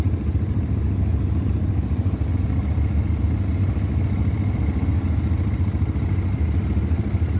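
ATV (quad bike) engine running steadily at a low, even rumble, with no revving.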